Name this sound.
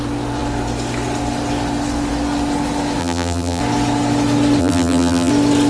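machine hum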